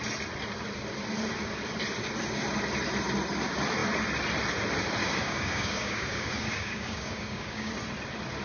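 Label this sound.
freight train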